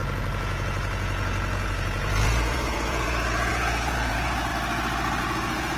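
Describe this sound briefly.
Fiat 640 tractor's diesel engine running steadily while the tractor works soil with a hydraulic front blade, the engine note shifting up and down with the load.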